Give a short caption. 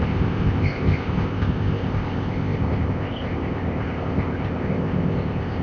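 Double-stack container freight train rolling past, a steady rumble of the wagons' wheels on the rails.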